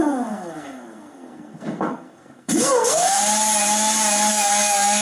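Handheld electric grinder working a length of 1-inch steel tubing. Its motor winds down at the start, there is a click in the pause, then it spins back up about two and a half seconds in and runs at a steady whine with a hiss from the disc on the steel. Near the end it dips briefly and picks up again.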